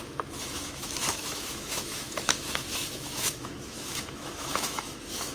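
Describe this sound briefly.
Paper rustling and crinkling with many small irregular clicks and taps as hands fold and press craft paper.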